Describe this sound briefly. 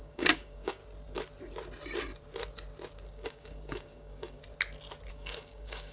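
Close-miked chewing and crunching of a Thai rice-noodle salad with raw vegetables.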